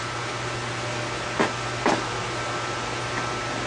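A steady low mechanical hum, with three short sharp clicks: two close together around the middle and one near the end.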